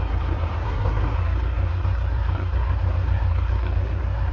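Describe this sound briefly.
MTZ-82 tractor's four-cylinder diesel engine running steadily at low revs, a deep continuous engine hum.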